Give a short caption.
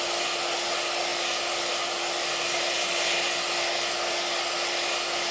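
iTeraCare handheld terahertz wand switched on and running, its built-in fan giving a steady hair-dryer-like whir with a constant low hum. It starts abruptly and holds level throughout.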